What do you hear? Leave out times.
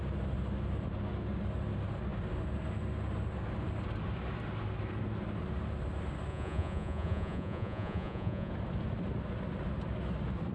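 Truck's engine and road noise heard from inside the cab while driving at speed: a steady, loud drone with a deep rumble.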